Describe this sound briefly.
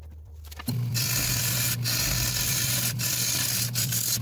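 A turning tool cutting into a large acacia bowl blank spinning on a Nova 3000 wood lathe: a steady scraping, shearing noise of shavings peeling off, over the lathe motor's hum.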